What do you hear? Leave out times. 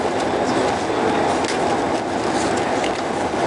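Steady running noise of a Eurostar Italia passenger train in motion, heard inside the passenger car, with a few faint clicks.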